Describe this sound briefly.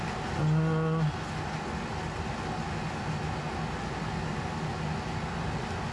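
Steady background hum with a constant low tone, of the kind an air conditioner or fan makes in a room.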